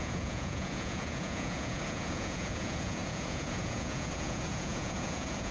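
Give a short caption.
Hayden Falls running high after heavy rain, a wide curtain of water pouring into its plunge pool: a loud, steady rush of falling water.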